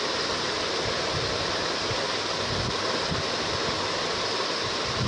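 Steady loud hiss of background noise, with a few soft low bumps about two and a half seconds in and again near the end.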